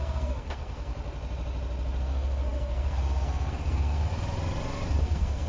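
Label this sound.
motorcycle engine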